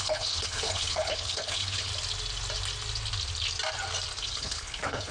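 Freshly grated apple sizzling in hot ghee in a non-stick frying pan, a steady crackling hiss with many small pops. A few louder pops come about three and a half and four and a half seconds in.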